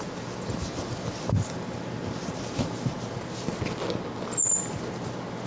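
Baby cinnamon capuchin monkey giving two short, high-pitched squeaks that fall in pitch, near the end, with a thump about a second in.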